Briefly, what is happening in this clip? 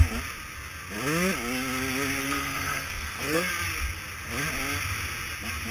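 KTM 150 SX two-stroke motocross engine revving hard and dropping back over and over as the bike accelerates, shifts and rolls off through the track's turns, with steady wind rush over the camera.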